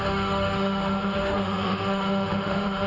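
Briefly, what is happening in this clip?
DJI Phantom quadcopter's electric motors and propellers running, recorded by the camera on the drone itself: a loud, steady buzzing drone whose pitch wavers slightly as the aircraft flies.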